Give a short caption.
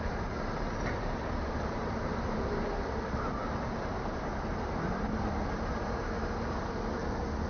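Diesel engine of a single-deck city bus running as it pulls away, over steady street traffic noise.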